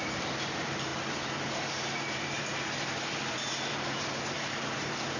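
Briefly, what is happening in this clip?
Steady drone of CRT production-line machinery: a constant low hum under an even background noise, unchanged throughout.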